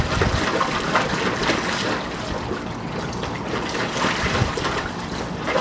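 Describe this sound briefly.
Water splashing and sloshing as a Siberian husky puppy paws and digs at it in a plastic kiddie pool.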